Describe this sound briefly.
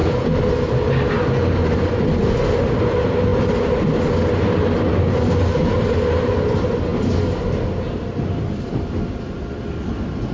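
Seoul Metro Line 2 subway train running on its rails, heard from inside the passenger car: a continuous rumble of wheels and track.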